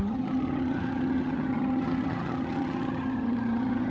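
Duramax turbo-diesel V8 of a Chevrolet pickup, heard from inside the cab, revved up within the first half second and then held at a steady higher rpm, building boost toward 15 psi for a launch.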